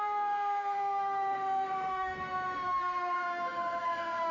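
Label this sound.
siren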